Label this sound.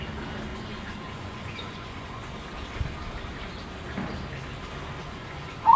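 zebra dove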